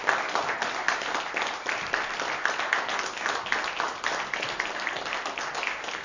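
Small audience applauding, many hands clapping in a dense, steady patter.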